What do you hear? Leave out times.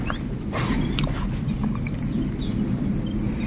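Insects trilling steadily at a high pitch in an open field, over a low rumble.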